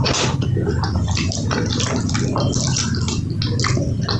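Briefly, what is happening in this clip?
Close-miked wet eating sounds: chewing and smacking of rice and dal.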